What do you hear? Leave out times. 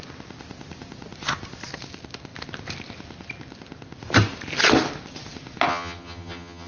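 Thick, creamy slime being poked, pulled and stretched by hand, giving faint sticky tearing sounds and a few sharp pops.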